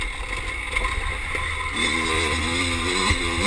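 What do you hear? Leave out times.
Kawasaki KX dirt bike engine revving up and dropping back over and over as the throttle is worked.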